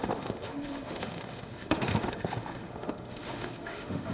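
A thin plastic bag crinkling while crunchy puffed-rice snack clusters are scooped into it and rattle against each other, with a louder rustle about two seconds in.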